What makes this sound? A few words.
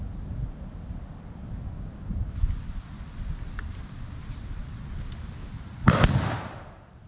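shotgun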